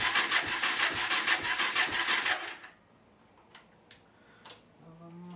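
Suzuki quad's single-cylinder engine being cranked by its electric starter on a very low battery, turning over without firing, then cutting off about three seconds in. A few light clicks and a brief low hum follow near the end.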